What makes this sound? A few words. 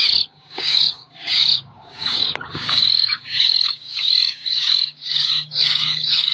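myna chick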